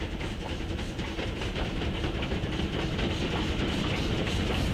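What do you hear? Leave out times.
Bulleid West Country class three-cylinder steam locomotive 34027 'Taw Valley' working a train, its rapid exhaust beats growing steadily louder as it approaches and comes alongside.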